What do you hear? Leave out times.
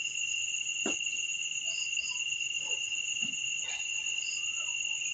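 Night insects, crickets, trilling without a break as a steady high-pitched drone. Faint scattered clicks and short chirps sound over it.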